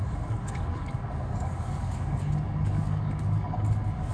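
Engine idling with a steady low hum, with a few faint clicks of chewing over it.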